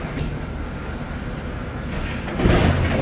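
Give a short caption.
Steady low rumble of lobby and machinery noise.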